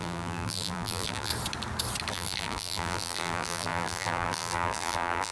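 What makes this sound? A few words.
spray can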